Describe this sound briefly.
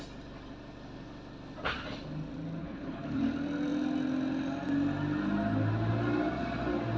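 Alexander Dennis Enviro200 single-deck bus running, heard from inside the saloon.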